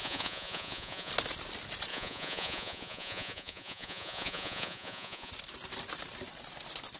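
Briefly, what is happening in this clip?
Wire-mesh bird trap and cage being handled.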